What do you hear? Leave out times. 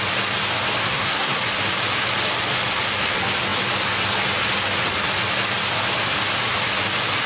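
Steady, even rushing noise with a faint low hum underneath, holding a constant level.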